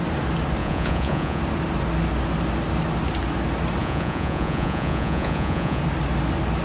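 Steady low hum of kitchen machinery, with faint scattered clicks and ticks of a knife working through a pork shoulder to separate the hock.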